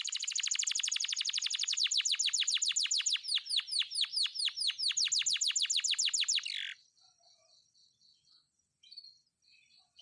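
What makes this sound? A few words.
canary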